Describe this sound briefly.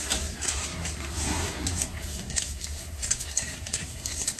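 Forearm pressing and gliding over bare skin in deep-tissue back massage: faint, quick, irregular little clicks and crackles of skin and tissue, with a steady low hum underneath.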